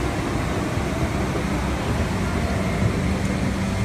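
Steady hum and rush of a Boeing 777-300's cabin air ventilation while the airliner is parked at the gate for boarding.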